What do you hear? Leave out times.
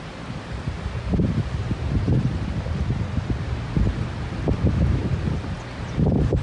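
Wind buffeting the microphone outdoors: a steady low rumble broken by irregular low thumps, with leaves rustling.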